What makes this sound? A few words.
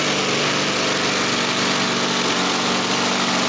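truck engine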